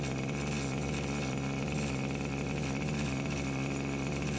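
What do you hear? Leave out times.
O.S. Max 25 FP two-stroke glow-plug model aeroplane engine catching almost at once on an electric starter and running loudly.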